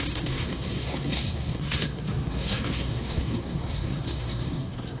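Whole spices, bay leaves and cardamom pods, sizzling in hot oil in a wok, with irregular crackles and pops.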